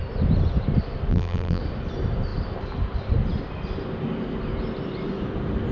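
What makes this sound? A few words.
wind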